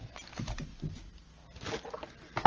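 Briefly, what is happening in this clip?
A sealed baseball card hobby box being torn open by hand: wrapping and cardboard tearing.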